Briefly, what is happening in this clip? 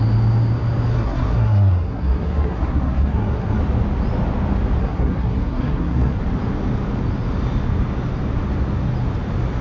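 Street traffic noise with vehicle engines running steadily.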